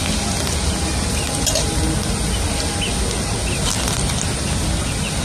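Banana fritters deep-frying in hot oil in a metal kadai, a steady sizzle, with two light clicks of a metal spatula against the pan, about two and four seconds in.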